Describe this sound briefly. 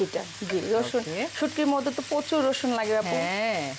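Chopped onions sizzling in mustard oil in a frying pan, heard under a woman's steady talk.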